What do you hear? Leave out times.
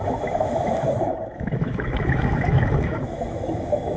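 Scuba diver breathing underwater through a regulator.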